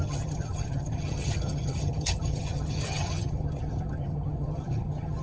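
Steady low rumble of a car's engine idling, heard inside the closed cabin. Over it come light rustling and handling noises, with one sharp click about two seconds in.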